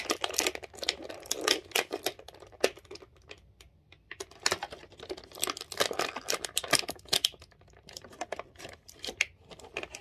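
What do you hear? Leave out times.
Clear plastic bag crinkling and crackling in irregular bursts as it is handled and pulled open, with short quieter pauses.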